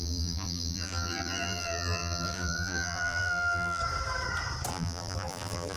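A rooster crowing once, a single long call of about two and a half seconds, faint, over a steady high-pitched insect drone.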